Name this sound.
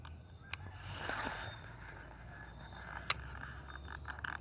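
ambience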